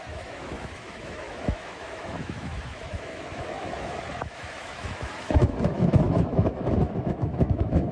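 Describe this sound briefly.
Heavy rain pouring steadily during a thunderstorm.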